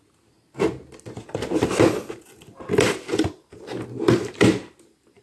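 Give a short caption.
Scissor blade scraping and slicing along the top edge of a cardboard box to cut it open, in about six short scratchy bursts with small clicks.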